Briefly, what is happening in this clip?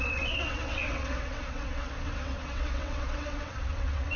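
Metallic green blowflies buzzing around a stinking elephant foot yam flower, a steady wavering drone.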